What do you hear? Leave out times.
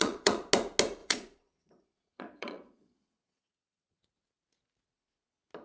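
Rapid hammer blows on a steel punch, driving the old wooden handle out of the eye of a ball-peen hammer head, each strike ringing metallically.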